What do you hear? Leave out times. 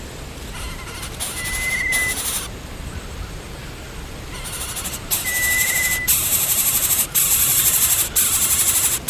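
Animal sounds at a nest.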